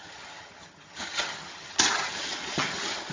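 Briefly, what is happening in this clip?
Irregular clatter and knocks of a metal cooking pot and utensils being handled at a small wood-burning stove, with footsteps on wooden floorboards.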